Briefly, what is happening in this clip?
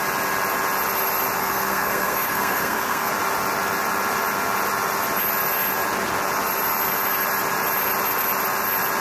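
Challenger II ultralight aircraft's engine running steadily in level flight, a constant drone with several fixed tones over a rush of noise.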